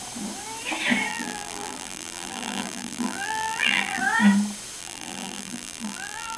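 Angry cats yowling and caterwauling from a video played through computer speakers: a string of drawn-out, wavering cries that rise and fall in pitch, loudest about four seconds in.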